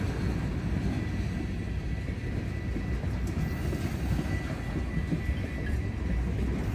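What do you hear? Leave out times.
Railway train rolling past, its steel wheels squealing against the rails in thin, high tones over a steady rumble.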